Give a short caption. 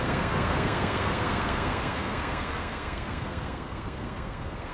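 Sea waves breaking and washing up on the shore.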